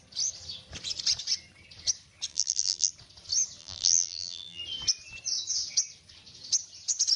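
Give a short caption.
Olive-backed sunbird singing hard.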